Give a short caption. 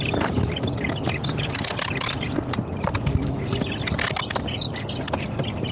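Scattered knocks, clicks and scrapes of hand and tool work at a small electrical box on a compartment wall, over a steady low hum.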